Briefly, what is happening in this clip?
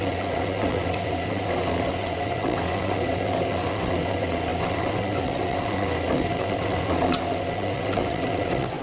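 AEG Lavamat 76730 front-loading washing machine turning its drum during an energy-saving wash. The motor hums steadily, with the wet laundry swishing in the drum.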